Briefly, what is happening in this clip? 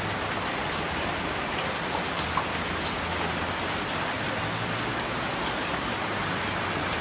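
Steady rain falling.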